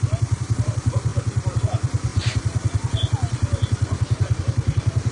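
Motorcycle engine running at idle close by, a steady fast beat of about twelve pulses a second.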